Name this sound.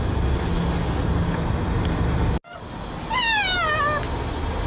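cat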